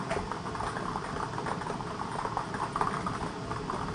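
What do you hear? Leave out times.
Yellow plastic lottery balls tumbling inside a clear acrylic lottery drum, a continuous rapid clatter of small clicks as the balls are mixed before a number is drawn.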